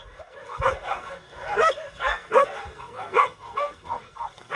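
Several dogs barking, short barks coming about three a second.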